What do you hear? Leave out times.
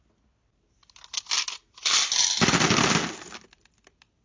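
Tumbled crystal stones and rough crystal chips poured from a bag and a bowl into plastic storage bins, a dense clatter of stone landing on stone and plastic.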